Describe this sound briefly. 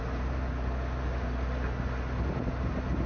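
Tractor-driven Cloverdale 500T vertical mixer running steadily, its auger chewing through a wet baleage bale of alfalfa-grass, over the steady drone of the tractor engine driving it.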